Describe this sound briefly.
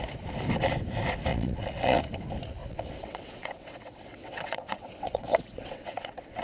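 Tall dry grass and weeds swishing and crunching against legs as someone walks through them.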